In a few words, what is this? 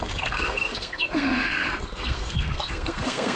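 fish splashing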